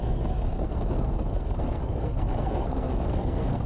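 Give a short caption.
Harley-Davidson touring motorcycle riding at a steady speed: the V-twin engine running under constant wind rush on the microphone.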